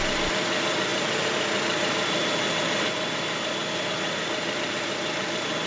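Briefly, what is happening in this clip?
2016 Jeep Renegade's engine idling steadily with the air conditioning running at its highest setting during a refrigerant recharge.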